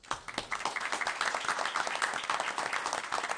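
A room audience applauding, many hands clapping; the applause starts suddenly and keeps up steadily.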